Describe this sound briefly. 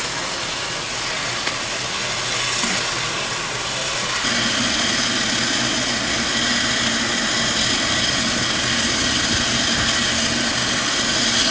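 Alco Tipo 70 steam locomotive working, a steady hiss and rumble of steam with no distinct exhaust beats.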